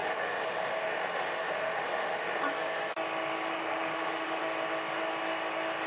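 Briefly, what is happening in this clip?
Gravity-feed air spray gun spraying a finish coat.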